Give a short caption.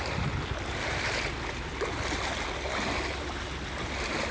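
Floodwater rushing across a submerged road, a steady noisy rush of moving water, with wind buffeting the microphone.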